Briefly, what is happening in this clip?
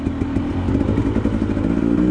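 A KTM 300 TPI two-stroke single-cylinder dirt bike engine under a rider on rough trail, revving up and easing off again and again.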